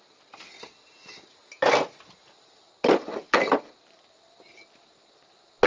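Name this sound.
wood knocking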